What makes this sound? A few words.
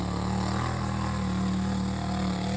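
ATV engine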